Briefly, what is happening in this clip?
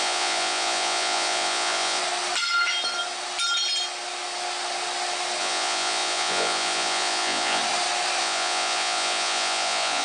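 An electric power tool cutting steel stock.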